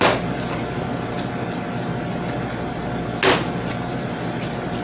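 Two sharp knocks about three seconds apart, the second louder, as lumps of coloured cooked sugar for pulling are put down on a silicone mat on the work table.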